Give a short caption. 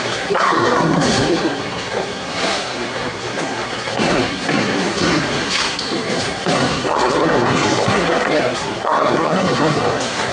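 Bowling alley sound: continuous background chatter of bowlers, broken several times by the thud and crash of bowling balls hitting the lanes and pins.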